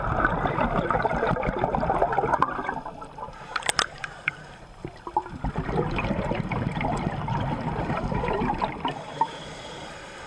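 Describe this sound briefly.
Scuba regulator exhaust heard underwater.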